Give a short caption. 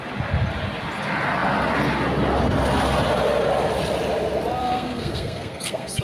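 A car passes on the road.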